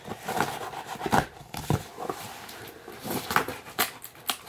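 Scissors cutting and scraping along the packing tape and cardboard flaps of a shipping box: a run of uneven rasps and clicks.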